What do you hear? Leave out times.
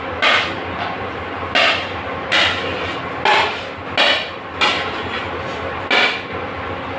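Steel spoon clinking against a ceramic plate and the pan as chicken is scraped off the plate.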